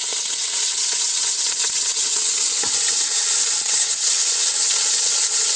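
Bone-in beef shank slices searing in hot oil in a pot: a steady, loud sizzle, with a second slice laid in partway through.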